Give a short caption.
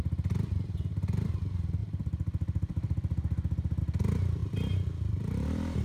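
Yamaha NMAX scooter's single-cylinder four-stroke engine idling through an aftermarket McMufflers exhaust with a deep bass pulse.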